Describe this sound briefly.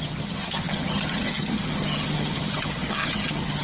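Scattered light knocks and clicks of stones and wood being handled as a dugout shelter's stone wall is built.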